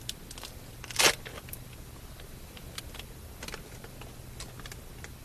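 Beef jerky being bitten out of its plastic vacuum-sealed pack and chewed: scattered small crinkles and crackles, the loudest about a second in, over a steady low hum.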